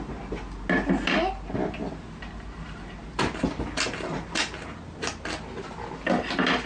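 Small hard-plastic parts of a Baby Alive Magic Mixer toy blender clicking and clattering as they are pulled apart and handled, with the jar knocked down onto the table. The sharp clicks and knocks come in clusters, about half a second in, through the middle and near the end.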